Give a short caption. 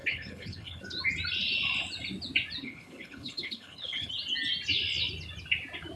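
Several songbirds chirping and singing in short, overlapping calls.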